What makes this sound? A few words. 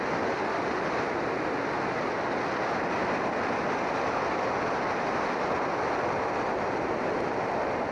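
wind noise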